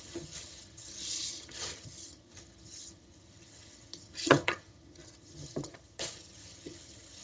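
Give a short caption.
Kitchen handling sounds around a plastic cutting board: rustling and scraping as items are cleared and moved.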